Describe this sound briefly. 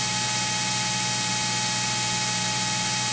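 Steady static hiss with a constant electrical hum and a high whine on a Cirrus SR22's cockpit radio and intercom audio while the frequency is quiet between transmissions.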